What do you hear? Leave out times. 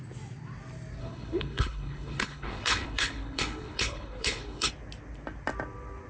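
Walnuts being cracked with a hand-held rock on a flat stone slab.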